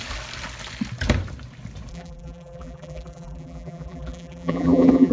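Boiling water and blanched komatsuna poured from a steel pot into a plastic strainer in a stainless steel sink, the water splashing and draining away. A sharp knock comes a little over a second in, and a louder burst of noise near the end.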